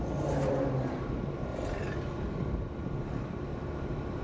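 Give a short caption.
Steady running noise of a vehicle travelling along a highway, engine and road noise together, with a few brief louder noises along the way.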